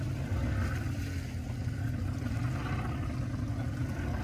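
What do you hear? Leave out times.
Hot rod speedboat's engine running at speed.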